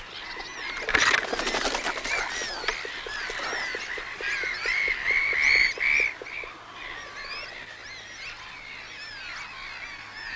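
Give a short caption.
A chorus of many birds calling at once.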